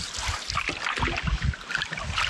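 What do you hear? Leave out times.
Water sloshing and splashing around a canoe, with many scattered knocks.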